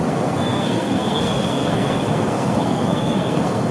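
Steady outdoor woodland ambience: a low, even rush of wind, with faint thin high whistles that come and go.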